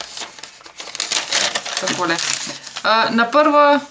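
A folded sheet of lined notebook paper rustling and crinkling as it is unfolded and smoothed flat on a tabletop, in a run of short crackles.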